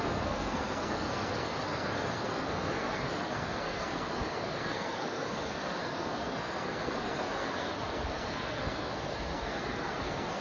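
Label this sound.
river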